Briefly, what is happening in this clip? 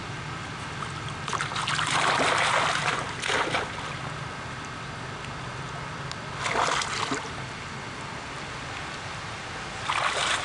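Water splashing and sloshing as macaques swim and dive in a shallow lake, in three bursts.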